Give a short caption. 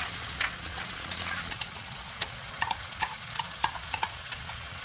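Meat, onions and diced potatoes and carrots sizzling in a stainless steel pan while a spatula stirs them, with frequent sharp clicks and scrapes of the spatula against the pan.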